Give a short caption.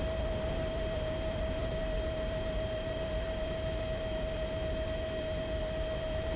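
Radio-controlled Su-34 model jet's engine heard from a camera riding on the airframe: a steady high whine at constant pitch over heavy rushing wind and low rumble.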